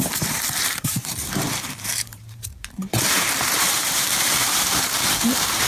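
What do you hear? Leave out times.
Tissue paper rustling and crinkling as hands dig through it in a cardboard box.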